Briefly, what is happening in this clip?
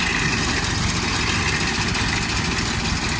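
Tractor's diesel engine running steadily while driving a front-mounted reaper that cuts standing wheat.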